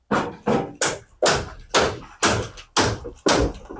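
Hammer blows in a steady rhythm, about two a second, each a sharp loud knock: nailing on the roofing work of a building under renovation.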